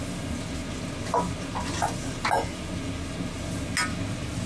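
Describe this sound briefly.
Broth boiling steadily in a large aluminium stockpot, with about five sharp metal clinks of a stainless steel ladle against the pot as the foam is skimmed off.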